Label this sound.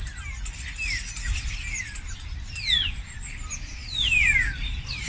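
birds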